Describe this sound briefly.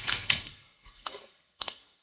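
Typing on a computer keyboard.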